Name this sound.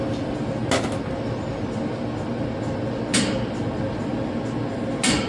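toy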